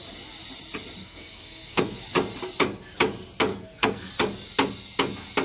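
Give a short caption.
Hammer striking steel formwork.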